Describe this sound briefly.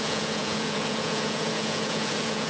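John Deere 1052 combine harvester running steadily while it unloads grain through its auger: an even engine and machinery hum with a constant hiss over it.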